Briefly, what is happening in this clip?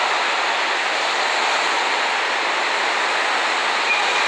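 Slow-moving train, an HD300 hybrid shunting locomotive pushing an EF66 electric locomotive and a container flat wagon, rolling on curved track with steady running noise.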